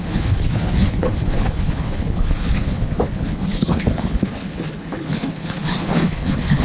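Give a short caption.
A fishing boat on open water: a steady low motor hum.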